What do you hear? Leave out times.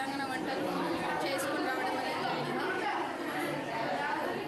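Speech: a woman talking, with the chatter of many other voices behind her.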